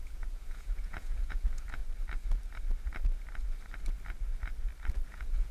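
Hurried footsteps through grass and soil, about two to three steps a second, with a low wind rumble on the GoPro Hero3's microphone.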